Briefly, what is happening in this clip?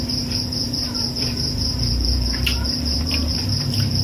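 A cricket trilling continuously in a high, finely pulsing note over a low steady hum. Now and then faint clicks and soft chewing sounds of rice being eaten by hand from a plate.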